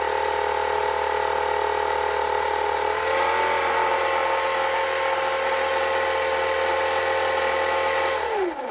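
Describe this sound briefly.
A 900 KV brushless outrunner motor spinning an 11-inch propeller on a thrust-test stand, making a steady whirring whine. The throttle is raised in four steps, so the whine rises in pitch at each step.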